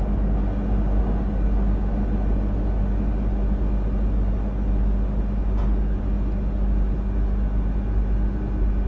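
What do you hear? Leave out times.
SNCF BB 22200 electric locomotives moving slowly through the station.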